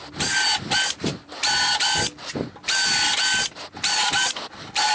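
Cordless drill running in about six short bursts of roughly half a second each, each at a steady whining pitch, as pilot holes are drilled into the wooden frame of a workbench.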